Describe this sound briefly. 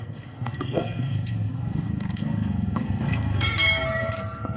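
Green cooking bananas dropped one at a time into an empty metal pot, making a series of knocks and clatters.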